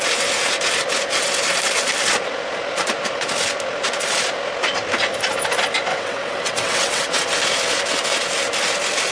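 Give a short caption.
Stick welding with a cellulosic 6010/6011 electrode.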